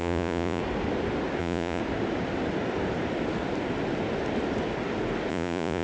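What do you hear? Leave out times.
Steady rush of river water running over a shallow riffle.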